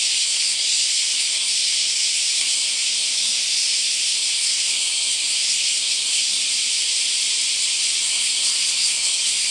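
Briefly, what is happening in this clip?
A steady, high-pitched hiss that holds at the same level throughout, with hardly anything lower beneath it.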